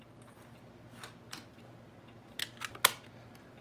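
Small clicks from handling a telephoto camera lens: two faint ones a little past a second in, then a quick cluster ending in one sharp, loud click about three seconds in.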